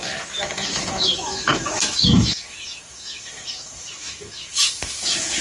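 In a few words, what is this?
outdoor ambience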